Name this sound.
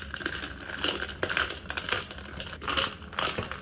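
clicking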